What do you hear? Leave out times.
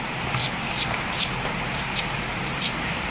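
Knife cutting raw elephant foot yam held in the hand: a scattering of faint, crisp, irregular clicks as the blade cuts through, over a steady low hum.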